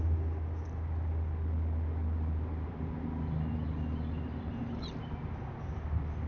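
Steady low outdoor rumble with a few faint high bird chirps, one sharper about four and a half seconds in.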